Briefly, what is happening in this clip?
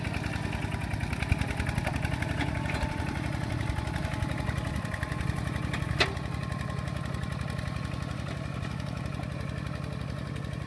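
Single-cylinder diesel engine of a Kubota two-wheel walking tractor running steadily under load with a fast, even beat as it pulls a disc plough through mud.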